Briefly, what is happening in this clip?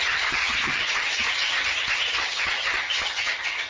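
Congregation applauding.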